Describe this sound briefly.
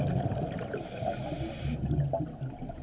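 Scuba diver breathing through a regulator, heard underwater.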